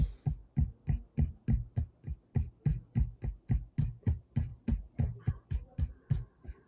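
Computer mouse scroll wheel clicking, faint and steady at about four clicks a second, as a long on-screen list is scrolled down.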